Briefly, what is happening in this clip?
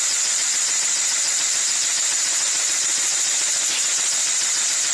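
Vertical sawmill running and cutting through a log as powered spiked rollers feed it past the saw.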